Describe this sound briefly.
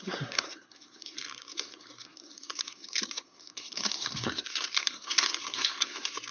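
Thin foil wrapper of a Yowie chocolate crinkling and tearing as it is peeled off by hand.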